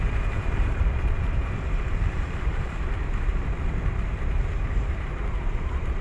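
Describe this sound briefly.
A vehicle on the move along a road: a steady low rumble of engine and road noise with no change in pace.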